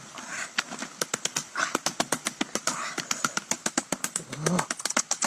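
A rapid, uneven run of sharp taps, about six a second, starting about a second in.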